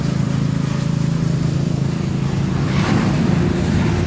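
Neighbour's petrol lawn mower engine running steadily, with a louder noisy swell about three seconds in as something passes close by.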